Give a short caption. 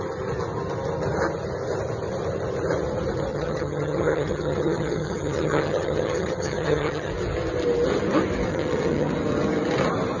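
Vintage two-stroke motorcycle engines running and idling, the engine note rising and falling a little.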